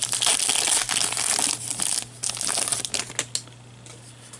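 A trading-card pack wrapper being torn open and crinkled by gloved hands: a dense run of crackling and tearing for about three and a half seconds, then it stops.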